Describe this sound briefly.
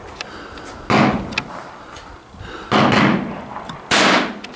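Gunshots on an outdoor range.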